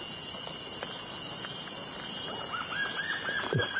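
Tropical forest ambience: a steady high-pitched insect drone throughout, and near the end a bird calling a quick run of about six arched notes.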